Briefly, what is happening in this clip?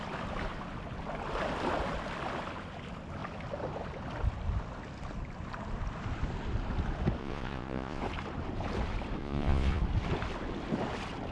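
Wind buffeting the microphone, a loud uneven rumble, over the steady wash of ocean surf.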